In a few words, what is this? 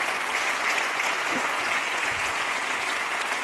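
audience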